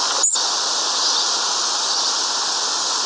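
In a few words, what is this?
ambience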